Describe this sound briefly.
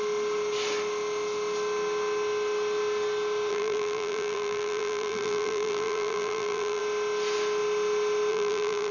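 Hydraulic pump of an RC Komatsu PC360 excavator model running with a steady, even-pitched electric whine as the boom, arm and bucket are worked, with a few faint brief ticks.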